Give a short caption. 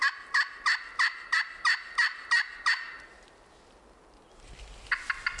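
Turkey yelping.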